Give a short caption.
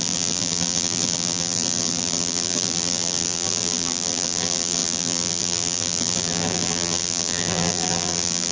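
Skid steer's rotary broom attachment spinning its bristles against a concrete floor: a steady, loud hiss, with the skid steer's engine running steadily underneath.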